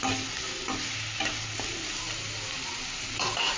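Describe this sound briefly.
Chopped onions sizzling in hot oil in a nonstick kadai while a spatula stirs and scrapes them.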